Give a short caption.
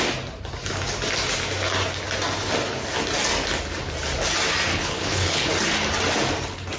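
Crumpled brown packing paper rustling and crinkling as it is pulled open by hand, in irregular bursts with a few sharper crackles.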